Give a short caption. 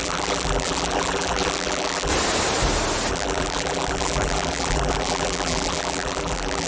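Torrent of muddy floodwater pouring over a weir and through dam spillways: a steady, dense rushing of water.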